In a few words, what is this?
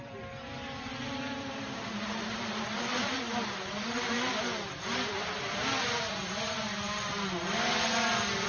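drone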